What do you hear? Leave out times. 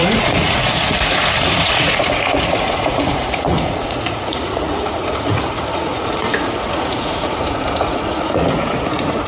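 Ostrich meat and vegetables frying in olive oil in a pan as the marinated meat is tipped in.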